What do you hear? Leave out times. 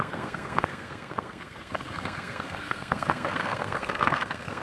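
Wind rushing and buffeting over the microphone of a moving motorcycle, mixed with the bike's running noise.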